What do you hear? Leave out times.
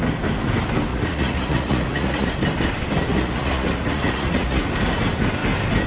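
A train passing on rails.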